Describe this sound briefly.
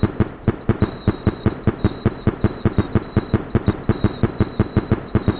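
Fireworks going off in a barrage: a steady high whistle starts.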